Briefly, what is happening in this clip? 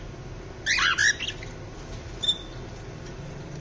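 Caged pet parrots (budgerigars, a cockatiel and an Indian ringneck parakeet) calling.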